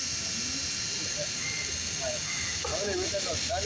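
Steady whirring hiss of small electric motors, with a voice coming in about three seconds in.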